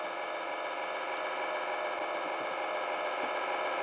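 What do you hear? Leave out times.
Tamiya Globe Liner RC truck's MFC-01 sound unit playing a simulated truck engine sound through its small speaker, steady in pitch.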